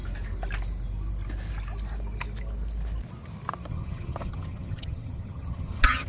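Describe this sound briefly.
Cooking utensils working against pots and bowls.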